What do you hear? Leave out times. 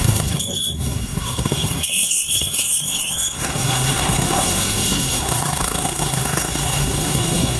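Motorcycle tricycle engine running steadily while riding down the road.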